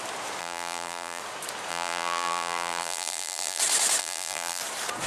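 Airsoft rifle firing a full-auto burst about three seconds in: a rapid, even rattle of shots, roughly a dozen a second, lasting about a second and a half and cutting off abruptly.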